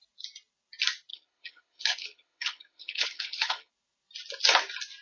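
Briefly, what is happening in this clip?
Trading cards being handled, sliding and flicking against each other, as an irregular string of short scratchy rustles.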